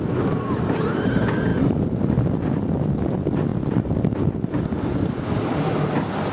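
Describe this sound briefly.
Heavy wind rushing over the microphone and the rumble of the Olympia Looping roller coaster train running at speed on its steel track through the loops, with a few brief knocks from the cars.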